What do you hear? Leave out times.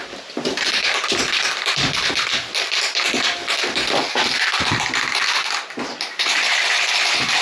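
Blue paper shop towels rubbing and rustling over a boat windshield as it is dry-wiped, a scratchy hiss full of small ticks and taps.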